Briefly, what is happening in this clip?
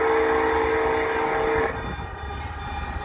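Union Pacific freight locomotive's air horn sounding at a grade crossing: a short blast.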